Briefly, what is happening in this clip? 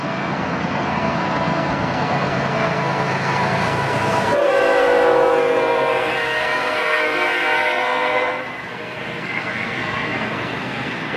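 BNSF diesel locomotives hauling a double-stack intermodal train approach, their engine drone growing steadily louder.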